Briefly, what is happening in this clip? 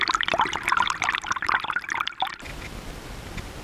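River water gurgling and splashing around a camera held at the waterline, half in and half out of the water.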